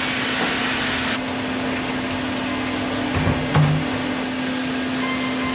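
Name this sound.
band saw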